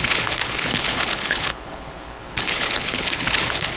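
Wide stereo vinyl crackle sample playing back: a steady hiss with scattered small pops and clicks, dropping out for a moment near the middle before starting again.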